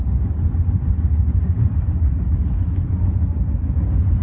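Commuter train rolling along the track at speed: a steady, loud low rumble of wheels on rails and running gear.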